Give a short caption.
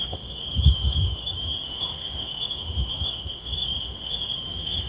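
A steady, high-pitched chorus of small calling animals, one unbroken even pitch, with a few low bumps on the microphone.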